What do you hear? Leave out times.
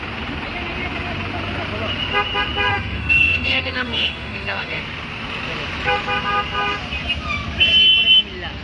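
Heavy road traffic crawling in a jam.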